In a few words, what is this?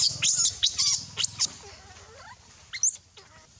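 monkey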